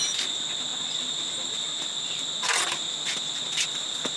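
Steady high-pitched insect drone, with a few short metallic clanks and knocks from work on a motorbike's rear wheel, the loudest a little past halfway.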